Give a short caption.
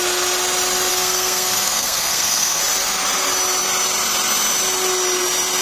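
Electric plunge router winding down.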